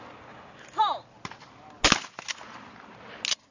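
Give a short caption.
Shotgun shots at a trap field.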